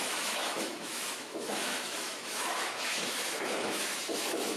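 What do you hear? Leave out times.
A sponge and a paintbrush rubbing and dabbing black paint onto a canvas on an easel, in uneven scratchy strokes.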